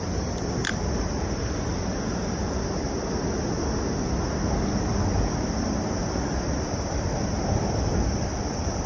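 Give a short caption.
Ambience of a flowing creek: a steady low rush of moving water under a constant high drone of insects.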